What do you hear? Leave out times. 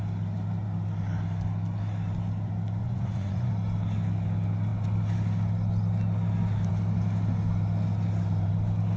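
Wheel loader's diesel engine running under load.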